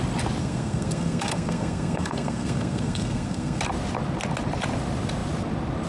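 Scattered small metal clicks and taps, the loudest about one and a half seconds in, as a hand screwdriver seats and turns small screws into the metal bracket and frame of a video-wall module.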